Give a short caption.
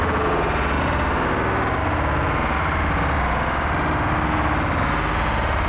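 Steady outdoor background noise with a low rumble and faint, scattered bird chirps.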